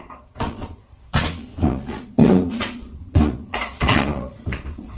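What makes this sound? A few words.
kitchen utensils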